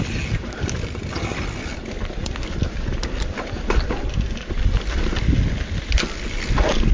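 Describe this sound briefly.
Bicycle being ridden on a rough trail: a heavy low rumble of wind on the microphone, with the bike rattling over bumps and scattered sharp clicks from its freewheel and drivetrain.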